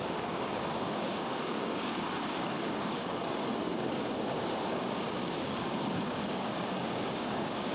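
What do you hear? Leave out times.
RS-25 rocket engine firing on a test stand: a steady, even rushing noise that holds at one level with no breaks.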